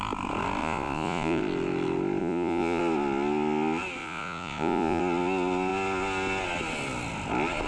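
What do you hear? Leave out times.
Motocross dirt bike engine revving hard, its pitch climbing and falling again and again as the rider works the throttle and gears.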